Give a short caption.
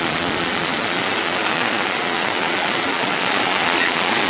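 Sea surf: breaking waves and whitewater in a steady rushing wash that starts abruptly.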